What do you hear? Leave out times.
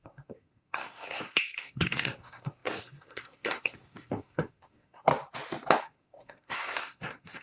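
Plastic shrink wrap and a cardboard box of trading card packs being torn open and the foil packs handled.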